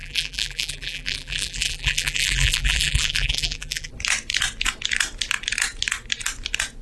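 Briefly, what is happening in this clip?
Fidget Cube joystick worked close to the microphone, pushed in short flicks and rolled in circles: rapid runs of small plastic clicks and ticks with stretches of scratchy scraping.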